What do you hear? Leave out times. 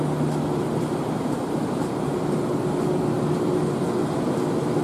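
Steady machinery hum and rumble from a stationary 1900-series tramcar waiting at a platform.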